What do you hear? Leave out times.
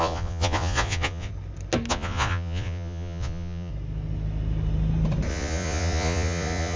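Car tyre rolling over and crushing plastic objects (toy cars, cups, plates), with clusters of sharp cracking and snapping, four bursts in all, over the low running of the car's engine.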